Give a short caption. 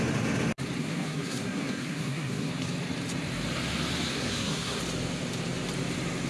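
Steady low hum of a running motor.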